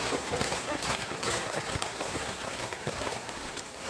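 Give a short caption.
A wet tarp being taken down and shaken out.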